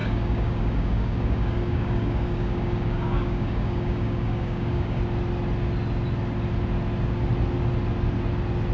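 Steady mechanical droning hum with a constant tone running through it, and a couple of light clicks right at the start.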